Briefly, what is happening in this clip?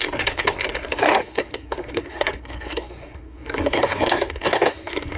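Plastic toy fire truck being handled and turned over in a cardboard box of toy vehicles: scattered clicks, knocks and scraping rustles.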